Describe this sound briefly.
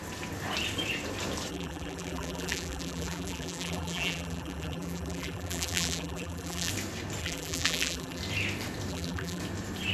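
Garden hose with a spray nozzle spraying water onto a car's body, a steady hiss and splash.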